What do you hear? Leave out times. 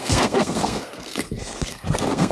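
Footsteps on rough ground.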